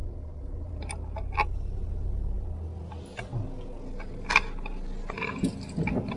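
Low rumble of a car on the move, heard from inside the cabin. It drops away about three and a half seconds in, leaving scattered light clicks and knocks.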